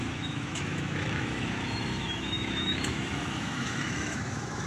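A motorcycle engine running steadily at low speed, over the general din of a busy street.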